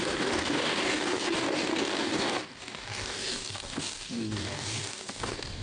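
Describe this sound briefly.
Crinkling rustle of a bundle of green leaves being handled and pushed into a hollow in a tree trunk.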